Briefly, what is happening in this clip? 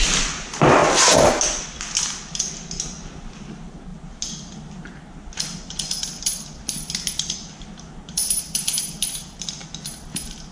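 A brush scrubbing a plastic chainsaw cover in a few short bursts of scraping, with small clicks and metallic clinks of hand tools and the plastic part being handled in between.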